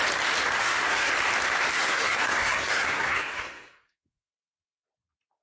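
Lecture-hall audience applauding, a dense patter of many hands clapping that stops fairly suddenly about three and a half seconds in.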